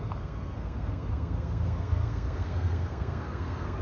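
Steady low rumble of road traffic, with no single vehicle standing out.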